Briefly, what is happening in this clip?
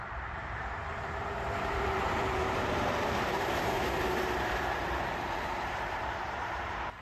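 Highway traffic with semi trucks passing close by: tyre and engine noise swells as each goes past.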